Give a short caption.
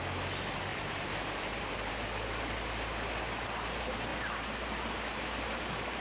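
Forest ambience.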